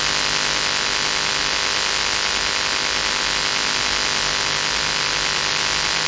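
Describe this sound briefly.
Steady hiss with electrical mains hum and no other sound: the noise floor of an old videotape recording with no program sound.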